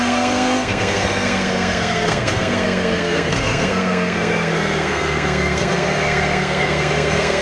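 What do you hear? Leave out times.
Volvo 850 BTCC race car's 2-litre five-cylinder engine driven hard on track.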